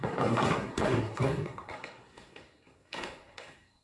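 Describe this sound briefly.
Hard plastic carrying case being packed: a series of irregular thunks and knocks as a metal spray lance, charger, plastic bottle and battery are set into its moulded compartments.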